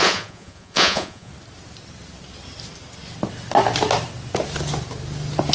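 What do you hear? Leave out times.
Hands squishing and poking a soft glue-based jelly slime, giving irregular wet clicks, squelches and small pops.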